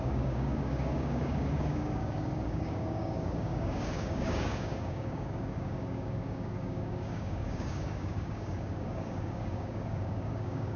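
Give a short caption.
Inside a 2004 NABI 40LFW transit bus under way: its Detroit Diesel Series 50 diesel engine and Allison automatic transmission run with road noise.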